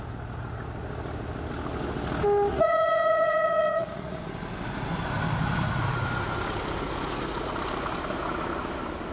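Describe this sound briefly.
Diesel locomotives running, their engines building in a steady rumble.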